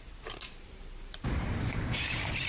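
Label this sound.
RC car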